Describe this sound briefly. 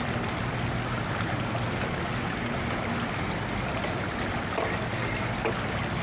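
River water running steadily, with a low steady hum underneath.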